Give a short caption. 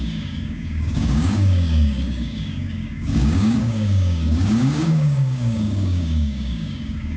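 Ford Escort's freshly rebuilt turbocharged four-cylinder engine on its first run, revved in repeated throttle blips that climb to about 3,000–4,000 rpm and fall back. It is revving with no load, and the turbo makes no boost.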